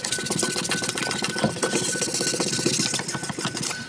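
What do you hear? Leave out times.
Fine-grit wet sandpaper (1500 and 2000 grit) rubbing back and forth over the freshly painted steel door sill of a car, a fast scratchy rubbing.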